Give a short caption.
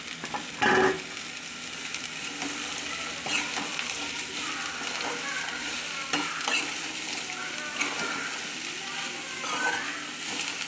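Chopped beetroot sizzling in hot oil in a metal kadai as it is stirred with a steel spoon, the spoon scraping the pan.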